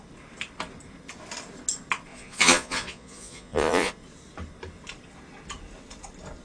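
Metal tongs and utensils clacking against plates and a grill pan: scattered light clicks, with louder clatters about two and a half and three and a half seconds in.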